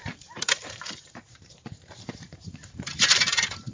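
Metal ice scoop clearing broken ice and slush from a hole in lake ice: small clinks and knocks of ice pieces, then a louder crunching scrape about three seconds in.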